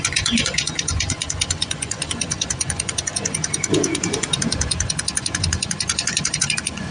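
Small touch-up paint bottle being shaken, its mixing ball rattling inside as a fast, even run of faint clicks, roughly eight to ten a second, that stops about a second before the end.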